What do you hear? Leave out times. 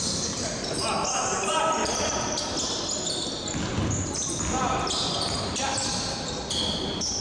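Basketball game play in a large gymnasium: a ball being dribbled on the wooden court, amid players' calls and shouts echoing through the hall.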